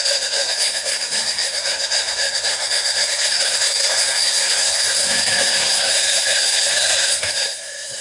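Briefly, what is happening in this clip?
Modified Jensen 20G model steam engine running steadily off a copper boiler, an even continuous sound with no separate beats.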